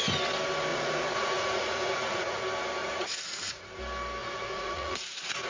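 A small motor-driven power tool running steadily with a humming tone, the sound changing abruptly twice partway through.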